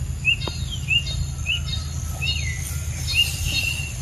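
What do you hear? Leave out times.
Outdoor ambience of birds calling.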